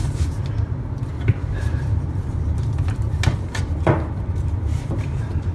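Light handling sounds of a printed circuit board and small parts being moved and set down on a paper-covered workbench: a short rustle at the start, then scattered clicks and taps, with one sharper knock about four seconds in. A low steady hum runs underneath.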